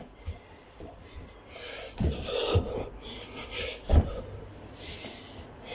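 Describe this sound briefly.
A man breathing hard and fast, panting and wheezing, from the exertion of continuous burpees. Dull thuds come as his hands and feet land on the carpeted floor.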